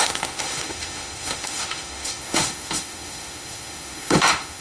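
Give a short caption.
A few sharp clicks and knocks from handling a ring-bound planner and its pages: four separate strokes.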